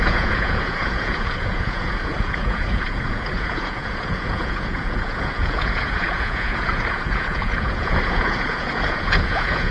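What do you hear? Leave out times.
Water rushing and splashing along the hulls of a Hobie Tandem Island sailing kayak under way in choppy sea, with a steady low rumble of wind buffeting the boat-mounted microphone.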